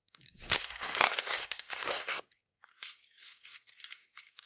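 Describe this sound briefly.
Crunchy clear slime packed with small plastic beads being squeezed and kneaded by hand, making squishy crackling crunches in irregular bursts with short pauses between squeezes.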